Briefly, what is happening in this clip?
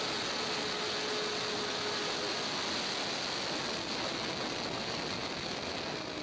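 2014 BMW S1000RR's inline-four engine heard onboard.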